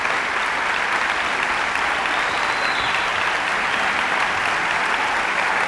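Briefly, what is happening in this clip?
Audience applauding.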